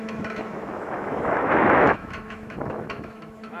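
Chairlift with a steady low hum from its running machinery as the chair moves off. About one and a half seconds in, a loud rush of noise on the microphone builds briefly and cuts off sharply.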